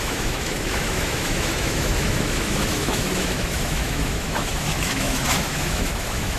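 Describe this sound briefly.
Small sea waves lapping and washing over a rocky shoreline, with wind buffeting the microphone.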